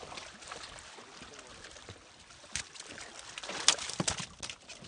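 Water splashing and slapping at a boat's stern as a hooked fish thrashes at the surface and is hauled out, with a few sharp knocks and splashes, loudest about four seconds in, over steady wind and sea noise.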